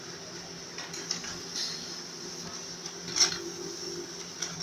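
Canon imageRUNNER 1133iF laser copier running a copy job: a steady mechanical hum with a few short clicks, the strongest about three and a half seconds in.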